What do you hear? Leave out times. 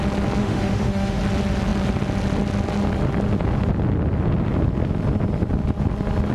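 Quadcopter drone's electric motors and propellers buzzing steadily, heard from its on-board camera, with several pitches that drift up and down together as it manoeuvres. Wind rushes over the microphone underneath.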